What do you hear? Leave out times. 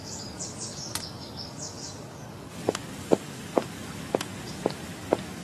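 High-heeled shoes walking on stone paving.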